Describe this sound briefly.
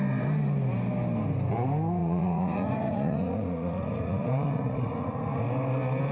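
Several autocross cars' engines racing in a pack, revving hard. The engine notes rise and fall as the cars change gear and pass.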